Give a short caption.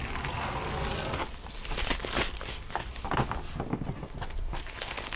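Plastic bubble mailer crinkling and rustling as it is cut open and its flap pulled back by hand, with scattered sharp crackles.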